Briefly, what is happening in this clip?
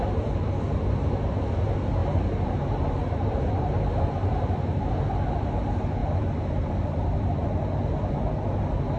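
Doha Metro train running at speed through an underground tunnel, heard from inside the front carriage: a steady, loud rumble and rush of wheels on rails.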